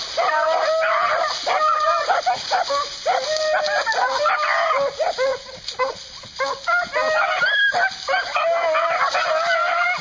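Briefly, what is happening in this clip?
A pack of beagles baying and yelping together, many voices overlapping, as the hounds work a scent trail.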